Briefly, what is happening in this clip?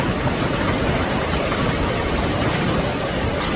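Rushing valley stream.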